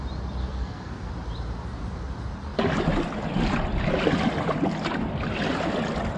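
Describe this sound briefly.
Water sloshing and splashing against a small trimaran's hull, with rustling handling noise from the boat.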